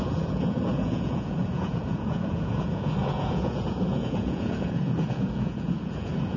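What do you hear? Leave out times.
Empty freight flat cars rolling past on the rails, a steady noise of wheels and cars throughout.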